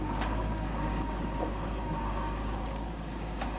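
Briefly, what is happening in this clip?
JCB 3DX backhoe loader's diesel engine running steadily under digging load as the backhoe arm and bucket work, with a few short knocks along the way.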